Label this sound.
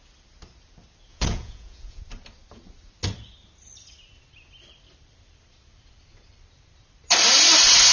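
car starter motor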